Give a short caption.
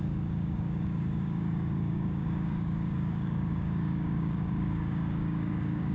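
Harley-Davidson V-Rod Muscle's 1250 cc Revolution V-twin running at a steady, nearly constant engine speed while riding. The exhaust is Vance & Hines Competition Series slip-ons with the catalytic converters removed.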